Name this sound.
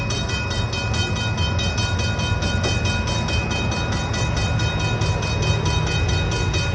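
crossing bell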